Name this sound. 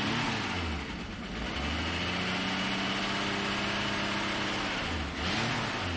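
truck engine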